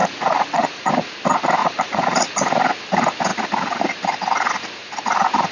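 Choppy, stuttering snippets of a video clip's own sound played through editing software as its playhead is dragged back and forth (audio scrubbing). The result is a quiet run of short, irregular bursts, several a second.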